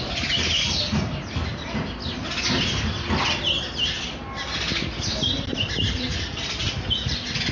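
Sparrow feeding its nestlings at the nest: short high chirps repeated in quick clusters every second or two, over a constant rustle of wings and nest straw.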